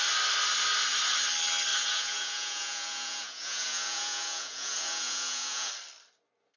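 Electric carving knife running as its blades saw through slab foam, a steady motor buzz that dips in pitch briefly twice and stops about six seconds in.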